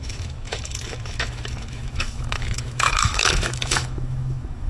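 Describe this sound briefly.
Handling clatter as a short hose with metal clamp fittings and plastic TDS meters are set down on a concrete floor: scattered light clicks.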